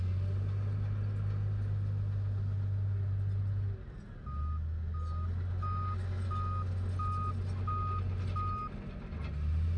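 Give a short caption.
Motor grader's heavy diesel engine running under load. Its pitch dips and steps back up a few times. A reversing alarm beeps in three runs of five to seven evenly spaced beeps.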